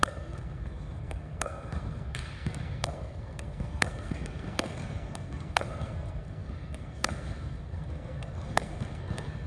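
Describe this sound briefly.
A tethered plastic pickleball being dinked with a paddle.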